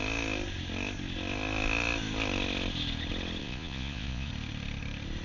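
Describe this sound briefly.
Dirt bike engine running under way on a gravel road, its pitch rising and falling again and again as the throttle is worked, with a low rumble underneath.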